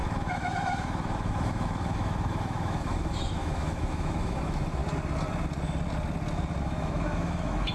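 Motorcycle engine running steadily at low speed in town traffic, heard from the rider's helmet-mounted camera. A short beep sounds about half a second in.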